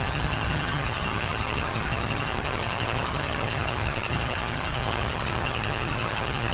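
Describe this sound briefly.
Steady rumble of heavy vehicles running, with a high reversing alarm beeping over and over throughout. A few low thumps stand out.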